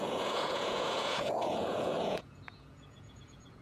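Butane jet torch lighter's flame hissing steadily against an aluminium can, then cutting off suddenly a little past halfway.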